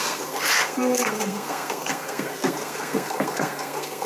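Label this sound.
hand tools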